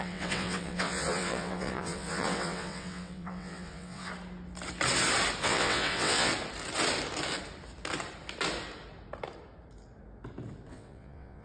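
A large sheet of vinyl wrap film and its paper backing rustling and crinkling as they are handled and pulled. The crinkling comes in irregular bursts, loudest and densest from about four and a half to eight and a half seconds in, then dies down to a few faint crackles.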